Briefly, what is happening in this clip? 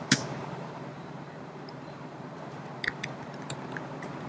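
Computer keyboard keys clicking as text is typed.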